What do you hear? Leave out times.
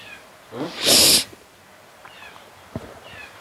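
A woman crying.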